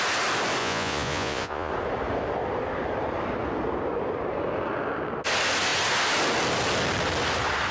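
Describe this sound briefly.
Jet engines of Su-30 fighters and Su-24 bombers running at high power during takeoff runs, in several short clips that cut abruptly from one to the next.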